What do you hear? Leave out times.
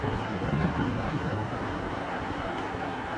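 Merseyrail Class 508 electric multiple unit running slowly over pointwork, giving a steady low rumble of wheels on rail.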